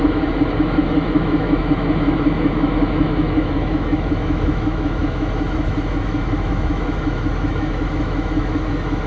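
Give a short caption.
Tow truck engine running steadily.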